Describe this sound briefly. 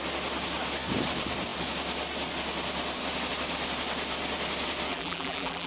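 Truck-mounted hydraulic crane's diesel engine running steadily under a continuous mechanical hiss as it holds a suspended load.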